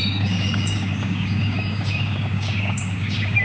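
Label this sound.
bird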